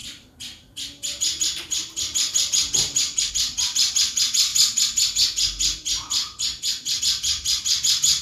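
Hand-fed sparrow chick giving begging calls: a few separate high-pitched chirps, then an unbroken run of about five chirps a second that stops suddenly near the end.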